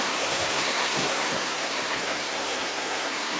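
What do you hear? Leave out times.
A small mountain stream running over granite rock in shallow cascades: a steady rush of water.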